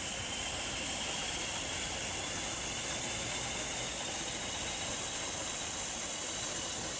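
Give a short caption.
Three Class 20 diesel locomotives in multiple pulling away under power, their English Electric eight-cylinder turbocharged engines running hard.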